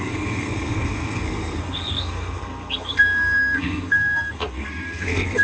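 Heavy diesel machinery runs with a steady low hum. About halfway through, a reversing alarm starts up, four high beeps each a little over half a second apart.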